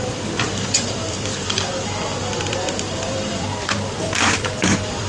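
Small light clicks and taps of cut plastic pieces and tools being handled on a tabletop, then two sharper knocks about half a second apart near the end.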